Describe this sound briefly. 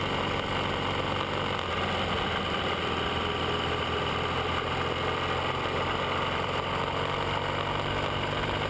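AJS 650 CSR parallel-twin motorcycle engine running steadily under way, heard from the rider's seat, its pitch shifting a few times as the speed changes, with wind noise over it.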